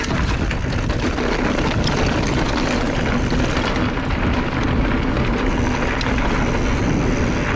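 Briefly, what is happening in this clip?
Riding noise from a mountain bike descending a rocky dirt trail: tyres crunching over gravel and stones, the bike rattling with many small clicks and knocks, and a steady low wind rumble on the chest-mounted camera's microphone.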